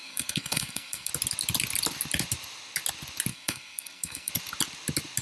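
Typing on a computer keyboard: a quick, irregular run of key clicks broken by short pauses.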